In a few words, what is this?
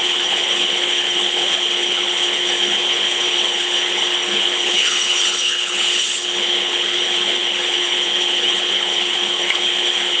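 table saw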